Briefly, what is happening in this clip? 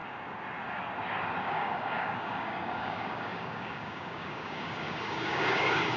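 Jet airliners on landing approach passing low overhead. The first plane's engine noise.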